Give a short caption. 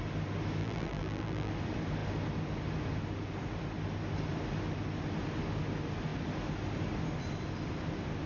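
KiHa 47 diesel railcars running, a steady low engine drone with several even tones under a broad rumble.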